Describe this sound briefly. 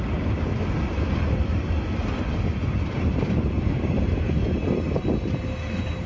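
Empty coal hopper wagons rolling past close by: steel wheels rumbling on the rails.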